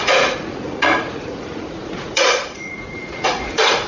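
Dishes and serving utensils clinking: a handful of short, sharp clinks and knocks spread unevenly over a few seconds.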